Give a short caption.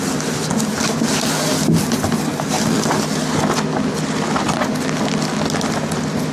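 Book pages being flipped and handled by hand: dry paper rustles and flicks.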